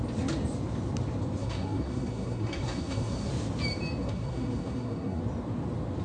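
Steady low rumble of a canal tour boat's engine, heard from inside its glass-roofed cabin, with scattered light ticks and a short high squeak about four seconds in.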